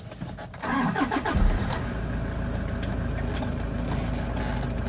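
A 2013 Toyota Hilux Workmate's four-cylinder turbo diesel is cranked by the starter for about a second, catches, and settles into a steady idle at about 1,000 rpm.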